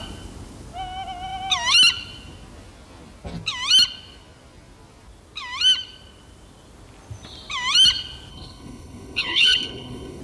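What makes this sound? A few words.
owl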